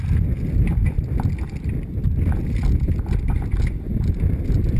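Wind buffeting a helmet-mounted camera's microphone over the rumble and rattle of a mountain bike descending a rough dirt trail at speed, with frequent sharp clicks and knocks from the bike's chain and suspension over bumps.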